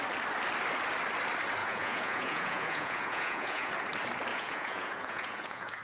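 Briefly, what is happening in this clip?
Congregation applauding steadily.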